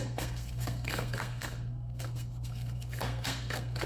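A tarot deck being shuffled by hand, hand over hand, making a run of quick, irregular papery clicks and slaps, with two louder slaps about three seconds in.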